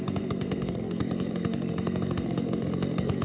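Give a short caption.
Ported Husqvarna 288XP chainsaw on an Alaskan chainsaw mill running at full throttle through white oak.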